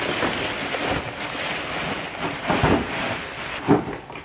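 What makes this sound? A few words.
paper rustling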